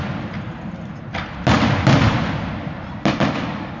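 Aerial firework shells bursting: two pairs of loud bangs, one pair about one and a half seconds in and another about three seconds in, each trailing off in a long echo.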